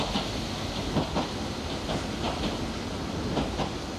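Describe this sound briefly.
Electric local train heard from inside the carriage while running: a steady rumble with irregular clicks of the wheels over the rail joints.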